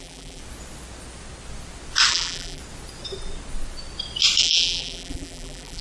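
Computer mouse click and then a quick run of three or four keyboard keystrokes, as a new number is typed into a box on screen; the keystrokes come about four seconds in, after a single short rasping click about one and a half seconds in.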